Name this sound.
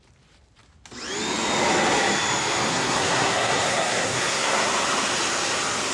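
pressure washer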